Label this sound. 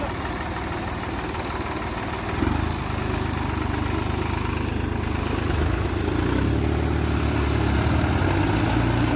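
tractor engine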